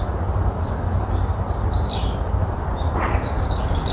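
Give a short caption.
Crickets chirping steadily.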